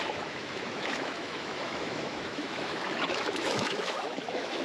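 Shallow seawater sloshing and splashing as someone wades and sweeps a dip net after blue crabs, with a few sharper splashes about three to four seconds in.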